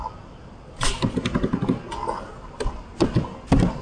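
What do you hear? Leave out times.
Computer keyboard typing.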